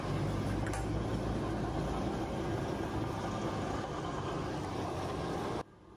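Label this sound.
lathe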